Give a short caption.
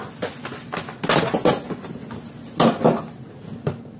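Hands setting down and shifting plastic kitchen appliances, a blender base and a rice cooker, on a countertop: a string of irregular knocks and clicks.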